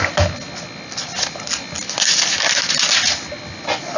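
Paper book pages rustling as they are handled and turned: a run of short, crisp papery scrapes, busiest in the second half.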